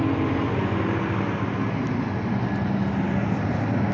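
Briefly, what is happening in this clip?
Road traffic.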